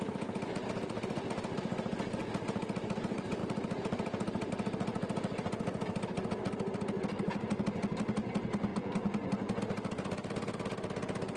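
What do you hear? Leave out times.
Two-cylinder engine of a Fairmont M19-AA railroad speeder running steadily under way, a fast even clatter, heard from inside the cab.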